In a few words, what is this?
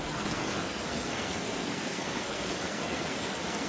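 creek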